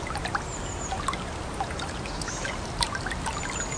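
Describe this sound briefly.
A small forest stream trickling and gurgling.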